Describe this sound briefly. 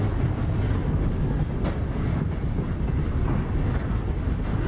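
Loaded container freight wagons rolling steadily past on the track, steel wheels clicking over rail joints.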